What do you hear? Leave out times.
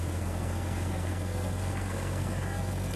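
Single-engine Cessna's piston engine and propeller running steadily at low power while taxiing, heard from inside the cabin as a steady low drone.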